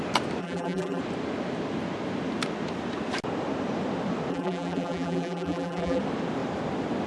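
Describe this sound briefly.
Steady rushing noise with a few sharp clicks.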